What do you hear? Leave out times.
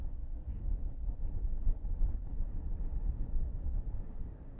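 A Honda Forza 125 scooter on the move: a gusty low wind rumble over the microphone, with the scooter's single-cylinder engine running underneath.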